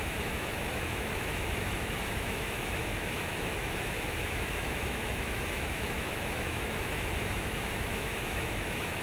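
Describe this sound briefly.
Water from a large fountain pouring heavily out of square concrete spouts and splashing into the pool below: a steady, unbroken rush.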